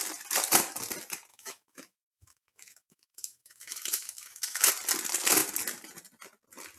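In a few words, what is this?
card pack wrapper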